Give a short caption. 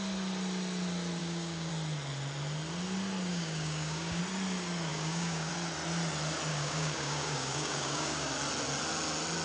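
Pro stock pulling tractor's turbocharged diesel engine under full throttle during a pull.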